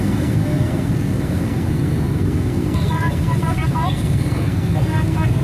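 Street traffic with motorcycle engines running, a steady low rumble. Voices talking join in from about two and a half seconds in.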